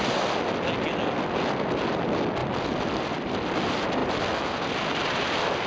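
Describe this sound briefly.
Wind rushing loudly over the microphone of a skier moving fast downhill, mixed with the skis scraping and hissing over packed snow.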